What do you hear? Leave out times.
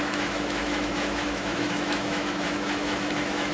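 Fingers pressing and spreading rice-flour dough thin on an oiled banana leaf, making faint soft rubbing sounds and scattered light ticks over a steady low hum.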